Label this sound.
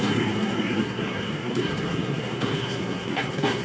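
train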